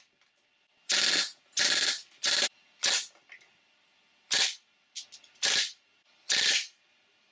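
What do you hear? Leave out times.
3D-printed FGC-6FA open-bolt gas blowback airsoft gun firing.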